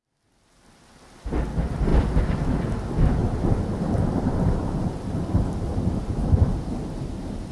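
Thunder rumbling over steady rain. It rises sharply about one and a half seconds in and dies away near the end.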